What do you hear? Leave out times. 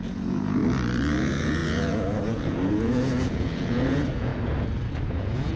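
Dirt bike engine revving up and down again and again as it is ridden hard over an off-road course.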